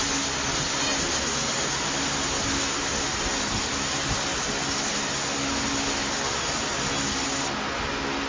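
70 W SPI fiber laser marking head deep-engraving copper: a steady hiss as the pulsed beam ablates the metal, over a faint low hum. About seven and a half seconds in, the highest part of the hiss cuts off suddenly, leaving a softer hiss.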